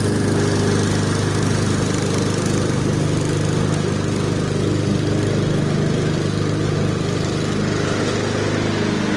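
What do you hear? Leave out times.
Honda HRX217VKA walk-behind mower running steadily under load while cutting grass, set to full mulch with the rear door shut.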